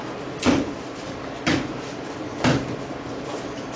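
Three sharp knocks, evenly spaced about a second apart, during wooden broadsword practice.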